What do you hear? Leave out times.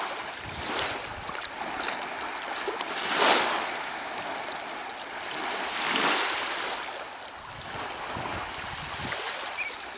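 Small waves washing and lapping in shallow water at a sandy, rocky shore, swelling a few times, with wind rumbling on the microphone.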